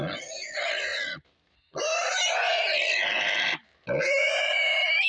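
A restrained pig squealing in distress while it is being castrated: three long, loud squeals with short breaks between them.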